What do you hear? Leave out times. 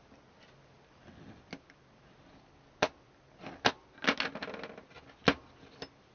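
Handling noises of a meat cleaver and tools on a metal workbench: scattered clicks and knocks with short scrapes and rustles as blue tape is wrapped around the blade and trimmed with a utility knife. A few knocks are louder than the rest.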